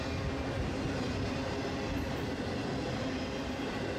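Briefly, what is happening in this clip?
Freight train rolling past, a steady rumble of railcars with wheels clicking over the rail joints.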